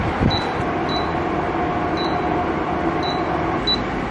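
Cleanforce air purifier's touch control panel beeping five times, short high beeps as its buttons are pressed, over the steady whir of its fan. A sharp click near the end.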